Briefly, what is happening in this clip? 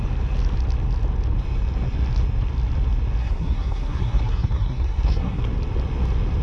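Steady wind rushing over the microphone while moving along a road.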